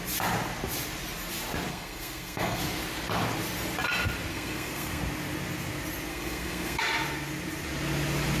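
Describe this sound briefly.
Heavy meat cleaver chopping meat on a wooden stump block: about eight sharp, irregularly spaced chops, a few with a brief metallic ring.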